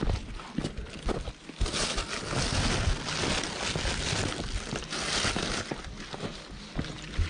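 Thin plastic bag crinkling as it is held and swung in the hand while walking, loudest from about two to six seconds in.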